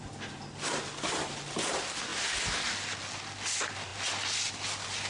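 A person sniffing and blowing her nose into a paper tissue: a handful of short, breathy bursts.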